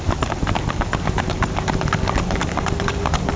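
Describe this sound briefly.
Paso Fino mare's hooves striking asphalt in its quick, even four-beat gait.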